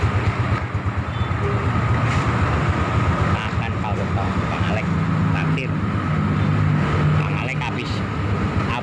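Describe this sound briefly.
Motor vehicle engine running steadily, with a man talking over it.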